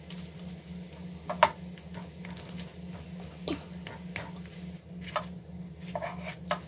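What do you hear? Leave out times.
Wooden spatula scraping and tapping on a nonstick griddle as quesadillas are lifted and turned: a handful of faint, short scrapes and taps.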